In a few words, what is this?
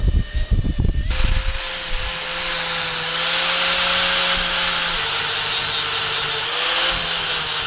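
angle grinder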